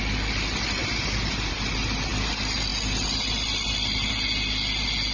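Electric angle grinders cutting steel plate: a steady high whine over a low, even hum.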